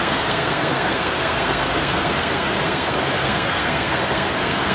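Forest stream rushing over rocks, a steady even flow of water noise.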